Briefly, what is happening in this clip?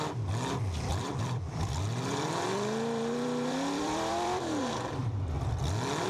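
LS1 V8 engine of a demolition derby Chevy truck, heard from inside the cab with open exhaust stacks, revving up and falling back again and again as the truck drives and backs around.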